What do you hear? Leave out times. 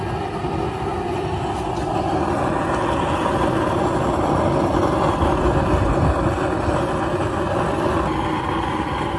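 Used-oil burner stove running, its flame and blower making a steady noise under a pot of boiling water.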